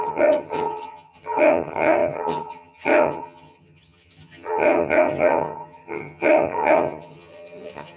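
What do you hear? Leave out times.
Dog barking repeatedly in short runs.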